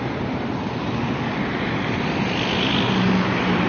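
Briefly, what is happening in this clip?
Road traffic on a city street.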